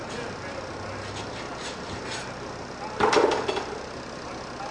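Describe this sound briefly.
Farrier's hoof rasp scraping over a horse's hoof in a series of light strokes.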